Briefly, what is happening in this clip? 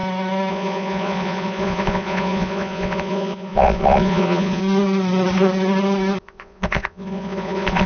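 Computer keyboard typing in quick irregular clicks.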